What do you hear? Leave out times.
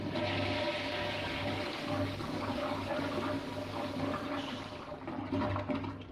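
Vintage 1970s Kohler floor-mount toilet flushing: water gushes in suddenly and loudly, swirls down the bowl.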